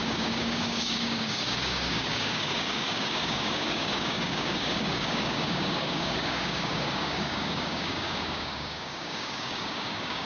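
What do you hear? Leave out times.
Steady rushing background noise.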